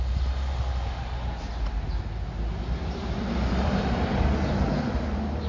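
Road traffic: a car's engine and tyres passing, growing louder about three and a half seconds in, over a steady low rumble.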